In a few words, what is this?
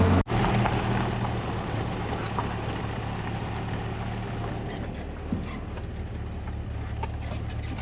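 van engine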